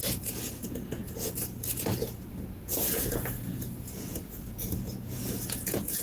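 Packaging being opened for an unboxing: faint tearing and rustling with a few sharp clicks, and a brief louder rustle about two and a half seconds in.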